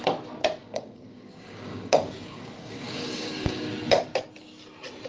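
Dishes and cutlery clinking: a series of separate sharp clinks and knocks, with a rustling stretch in the middle.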